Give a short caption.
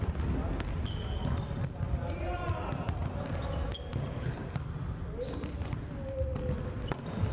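Volleyballs being hit and players' feet landing on a sports-hall floor, heard as repeated short knocks and thuds, with indistinct voices in the hall.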